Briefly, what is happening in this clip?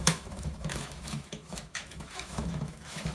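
A dog rummaging with its head in an open cardboard box: irregular rustling, scraping and bumping of the cardboard flaps, with scattered knocks.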